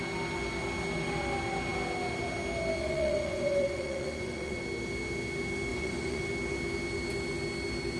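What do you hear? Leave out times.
Bridgeport Series One vertical milling machine running, its motor and spindle giving a steady hum.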